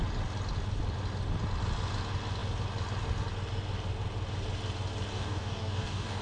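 Kirovets K-739 tractor's diesel engine running steadily at low revs as the tractor drives slowly, a deep even rumble.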